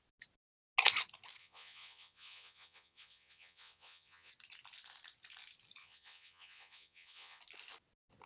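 Foil wrapper of a Topps baseball card pack torn open with a short rip about half a second in, followed by faint crinkling of the foil as the pack is worked open.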